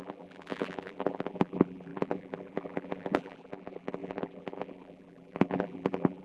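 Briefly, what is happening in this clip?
Distant fireworks going off: many irregular sharp bangs and pops over a steady background crackle.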